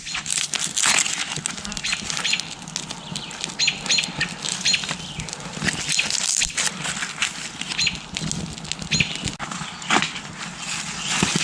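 Small twig fire crackling with irregular sharp snaps as dry sticks and a wood shaving are laid on it by hand. Faint bird chirps behind.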